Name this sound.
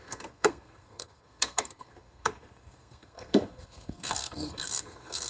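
ratchet wrench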